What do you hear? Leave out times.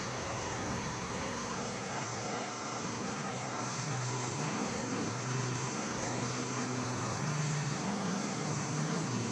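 Propane-powered Phoenix floor burnisher running steadily as its pad buffs a tile floor: the small gas engine's even drone with a steady high hiss above it.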